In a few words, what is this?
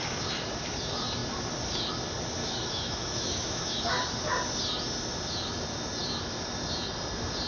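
insects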